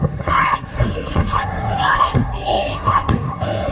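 Children's high-pitched excited shouts and squeals from a crowd watching fireworks, one voice held in a long cry through the middle, with the sharp bangs of firework shells bursting.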